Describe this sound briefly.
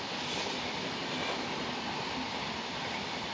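The 16580 Shivamogga Town–Yeshwanthpur Intercity Express approaching and running past.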